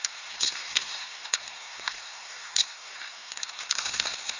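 Glued hardwood strips knocking and clicking against each other as they are handled and pressed together into a stack: a few separate sharp knocks, then a quicker run of small clicks near the end.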